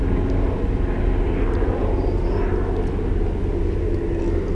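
Steady low rumble with a faint hum coming in near the end.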